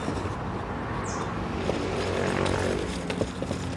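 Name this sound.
vehicle engine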